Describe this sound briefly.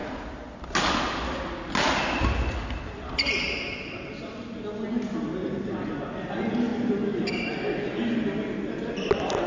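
Badminton rally.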